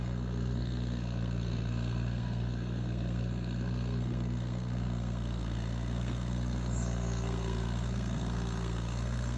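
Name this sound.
tractor engine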